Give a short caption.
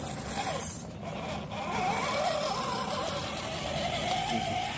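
Electric motors and gearboxes of RC scale crawler trucks whining as they climb a dirt trail, the pitch rising and falling with the throttle.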